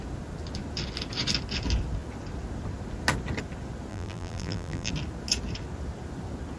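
A cat crunching dry kibble from its bowl: faint, irregular bursts of small crunching clicks, with three sharper clicks among them.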